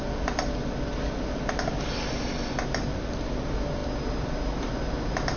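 Four sharp computer mouse button clicks, spread out about a second apart with a longer gap before the last, over a steady low background hum.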